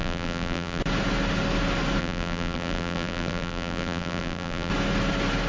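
Steady background noise: an even hiss with a low hum underneath and two faint steady tones.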